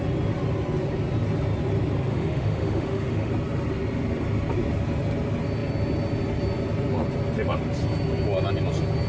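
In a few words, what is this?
tractor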